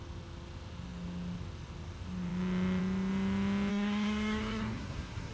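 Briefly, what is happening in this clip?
BMW E36 M3 straight-six through a Supersprint street exhaust with the catalytic converter removed, heard from inside the car.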